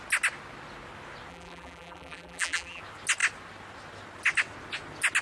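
Magpie giving short, harsh calls, mostly in quick pairs, repeated several times.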